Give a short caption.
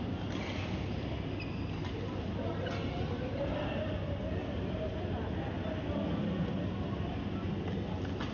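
Badminton play: sharp racket hits on the shuttlecock, spaced irregularly, over a steady low rumble of the hall and faint background voices.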